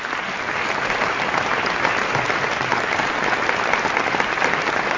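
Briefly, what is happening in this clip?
Large crowd applauding and cheering.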